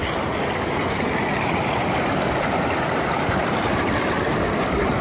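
Steady rush of a shallow, rocky river flowing, with water pouring from a hose outlet into it at the bank.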